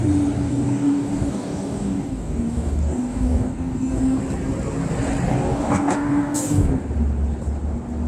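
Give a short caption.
Street traffic.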